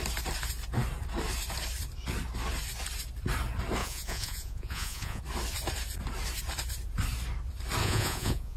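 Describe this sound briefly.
Reformed gym chalk being pressed, squeezed and raked through by bare hands: a continuous soft crunching and crumbling, with many small crackles as the clumps break up.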